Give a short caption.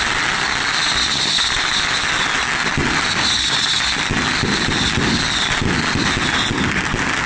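A row of ground fountain fireworks spraying sparks: a continuous dense crackling hiss with rapid small pops, and a high whistling tone that comes and goes throughout.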